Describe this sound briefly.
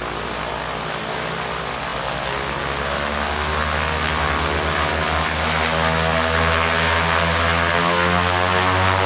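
The two turboprop engines and propellers of a de Havilland Canada DHC-6 Twin Otter running at low power as it taxis and turns on the apron.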